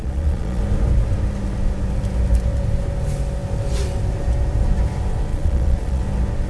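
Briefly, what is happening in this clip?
Car driving along a rain-wet road, heard from inside the cabin: a steady low engine and road rumble, with a few short swishes over it.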